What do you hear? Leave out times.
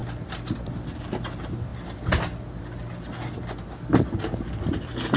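Small dogs playing rough on a plastic pet ramp.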